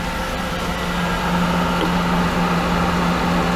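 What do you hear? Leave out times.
Hayward Super Pump VS (SP2603VSP) variable-speed pool pump running with a steady hum and water flow, its pitch rising slightly and its level increasing as the motor is stepped up toward 1750 RPM.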